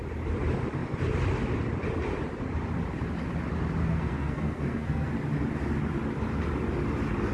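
Steady low rumble of vehicle engines and traffic, with wind noise on the microphone.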